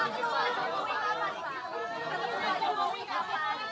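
A crowd of people talking over one another at close range: dense, overlapping chatter.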